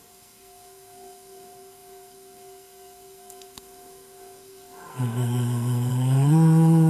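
A faint singing-bowl tone rings steadily, with a small click a little after three and a half seconds in. Near the end a loud, low hummed drone begins and steps up in pitch after about a second and a half.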